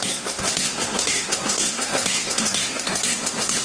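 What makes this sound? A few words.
stationary engine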